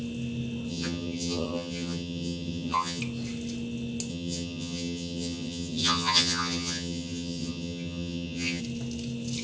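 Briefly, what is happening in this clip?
Carrot juice dripping from pressed pulp in a mesh sieve into a plastic measuring jug, with scattered faint clicks and squelches as the pulp is worked.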